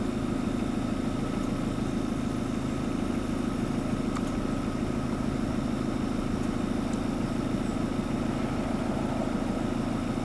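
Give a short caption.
Vehicle engine idling steadily: a continuous, even low hum with a faint higher whine above it.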